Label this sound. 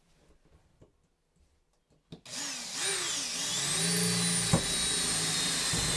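power drill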